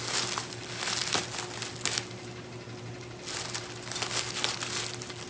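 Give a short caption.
Crinkled brown packing paper crackling and rustling in irregular bursts as a cat rolls, kicks and paws on it while playing with a toy mouse.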